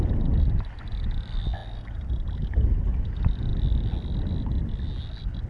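Wind buffeting a GoPro microphone in gusts over small waves lapping against the boat's hull, with a few faint clicks.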